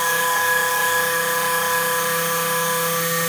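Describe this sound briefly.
Water-cooled grinding spindle of a stone-working machine running steadily on a marble panel, with a strong hum and a high whine.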